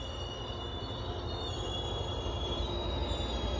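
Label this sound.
train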